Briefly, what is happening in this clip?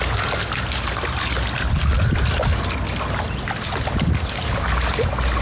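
A boxer's paws splashing as it wades through a shallow brook, with water trickling.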